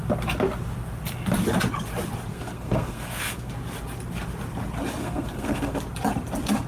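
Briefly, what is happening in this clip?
Cardboard shipping box being opened and handled: irregular scrapes, rustles and sharp taps.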